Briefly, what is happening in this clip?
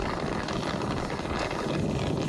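Air-acetylene torch burning with a steady rushing hiss, its flame held on a cracked furnace flame sensor rod to flow silver braze into the crack.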